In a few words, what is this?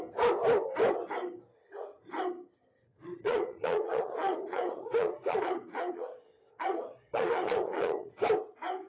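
dog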